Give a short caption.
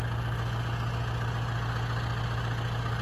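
1977 Scania 140's V8 diesel idling.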